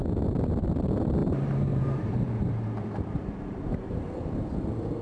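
Wind buffeting the microphone through the open window of a 4x4 driving over desert sand, over the low rumble of the vehicle. About one and a half seconds in, a steady engine drone comes through and the wind noise eases a little.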